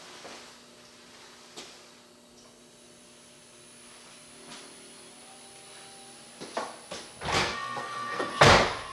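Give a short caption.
Tesla Model Y charging from a NEMA 14-50 home outlet.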